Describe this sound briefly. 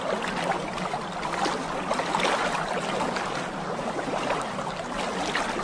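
Steady running, lapping water with small trickles and splashes, a continuous water recording.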